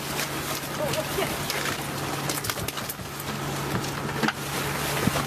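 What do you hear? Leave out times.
Fishing boat's engine running with a steady low hum under wind and sea noise, with scattered sharp knocks as the crew gaff a sailfish alongside and drag it onto the wooden deck.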